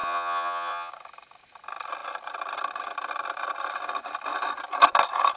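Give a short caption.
Muffled rushing and rattling from an underwater fishing camera in its waterproof housing as it turns on the line in the current, with a few sharp knocks against the housing.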